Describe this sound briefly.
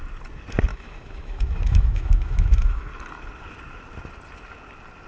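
Land yacht sailing over sandy ground, heard from a camera fixed to its frame: a loud, uneven low rumble with wind on the microphone, broken by frequent rattles and knocks from the frame and wheels.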